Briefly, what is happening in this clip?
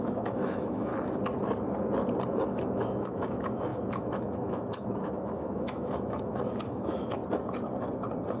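A person chewing and biting food close to the microphone, with many small clicks of the mouth and food throughout.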